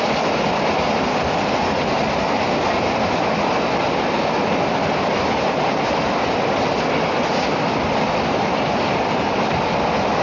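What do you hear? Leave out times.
Sound-equipped HO-scale model freight train of hopper wagons running past, with wheels clicking over the rail joints.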